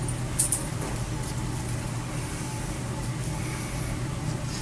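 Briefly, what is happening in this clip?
Steady low hum of room equipment.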